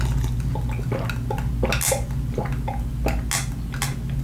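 A person drinking from a stemmed glass: swallows and small wet mouth clicks, with two sharper clicks about two and three and a half seconds in, over a steady low hum.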